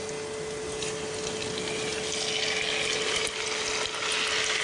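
Floured vegetable sticks frying in hot peanut oil in a small saucepan: the oil sizzles and crackles, growing louder about halfway through as the pieces go in.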